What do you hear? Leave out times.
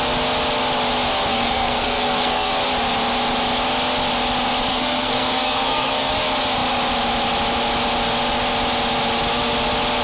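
A 250-size FPV racing quadcopter's brushless motors and propellers whining steadily from on board, the stacked pitch dipping and rising as the throttle changes, over a strong hiss of wind and prop wash.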